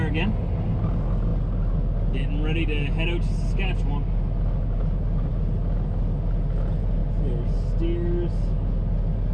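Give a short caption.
Semi-truck diesel engine running at low speed, heard from inside the cab as a steady low drone.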